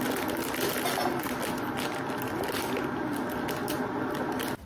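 Kettle heating with a steady rushing noise and small crackles, along with the crinkle of a plastic raisin packet being handled. The noise cuts off abruptly near the end.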